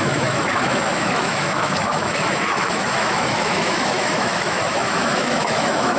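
Steady outdoor background noise with a constant high-pitched whine, and a few faint short sounds over it.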